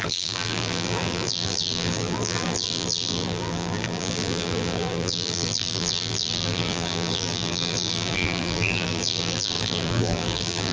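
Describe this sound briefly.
Small birds chirping in the background.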